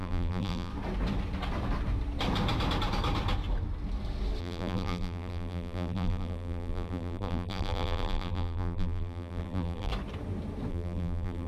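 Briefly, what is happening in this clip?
Excavator-mounted hydraulic breaker hammering rapidly on concrete and rock, heard from inside the cab over the machine's steady diesel engine.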